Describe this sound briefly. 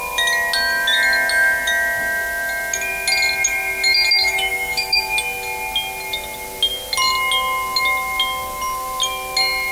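Two handheld cylinder chimes swayed on their cords, their hanging clappers tapping the tubes lightly and often. The result is a soft wash of overlapping, sustained ringing tones.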